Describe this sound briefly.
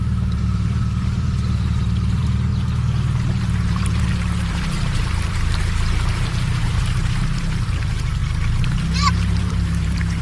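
SUV engine running at low revs while its front wheel ploughs slowly through floodwater over a road, with a steady wash and splash of water around the tyre.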